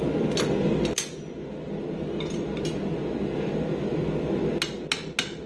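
Metal tools clinking as they are picked up and handled, then three quick hammer blows on hot steel near the end, over a steady low rumble.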